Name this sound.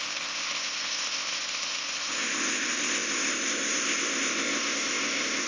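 motor drone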